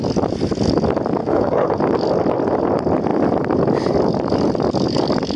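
Wind buffeting the microphone: a steady rushing noise with constant small gusts.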